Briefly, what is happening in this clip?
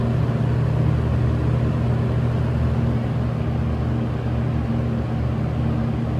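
Box fan driven by an old McMillan shaded-pole motor on a heavy, high-pitch blade set, running with a steady hum and rush of air.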